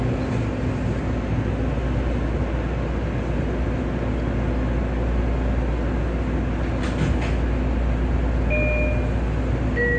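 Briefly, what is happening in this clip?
Electric commuter train heard from inside the car, rolling along with a steady low rumble and hum.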